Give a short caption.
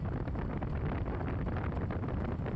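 Loud, steady wind buffeting the microphone over the rumble of a moving vehicle.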